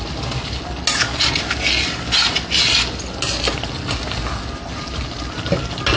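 A metal spoon scraping and clinking against a stainless-steel frying pan as a thick, simmering sauce is stirred, with the pan sizzling steadily underneath. The strokes come irregularly, several times, the loudest near the end.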